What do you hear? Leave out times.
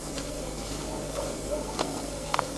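Chickens clucking softly, with scattered short calls and rustling, over a steady low hum.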